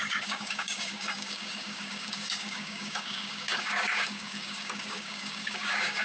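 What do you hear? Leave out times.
A metal spatula scraping and clattering against a metal wok while stirring chicken curry pieces as they fry.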